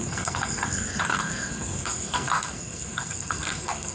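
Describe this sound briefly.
Irregular light clicks and taps from a drink can being handled, over a steady high-pitched insect chirring.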